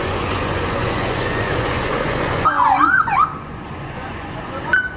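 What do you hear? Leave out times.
Fire truck passing close, with a steady engine rumble and road noise.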